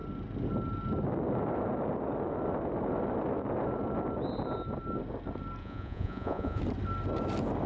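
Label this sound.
reversing alarm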